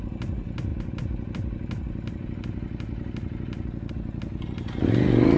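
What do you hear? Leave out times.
KTM motorcycle engine idling at a standstill.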